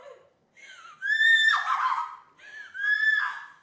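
A woman's high-pitched shrieking cries in a staged acting performance: a short cry at first, then two long held shrieks, the first of them the loudest.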